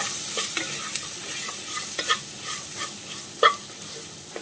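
Wooden spatula stirring and scraping spice-coated hog plum (ambazhanga) pieces in a nonstick pan, with a steady faint sizzle of the hot oil underneath. The scrapes and taps come irregularly; the sharpest is a little before three and a half seconds in.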